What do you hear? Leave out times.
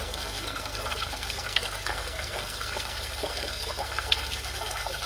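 Oase Water Starlet pond fountain running: thin jets of water splashing and trickling back into the pond in a steady patter of droplets, over a low steady hum.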